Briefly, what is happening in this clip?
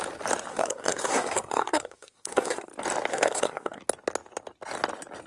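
Soft slate pencils being bitten and chewed close to the microphone.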